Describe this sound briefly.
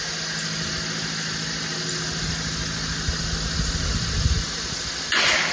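An engine idling steadily with a low hum.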